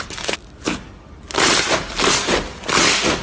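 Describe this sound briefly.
Hands squeezing and kneading a large lump of slime.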